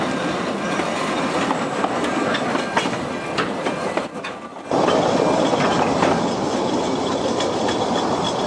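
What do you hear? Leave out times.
Narrow-gauge steam train pulling out.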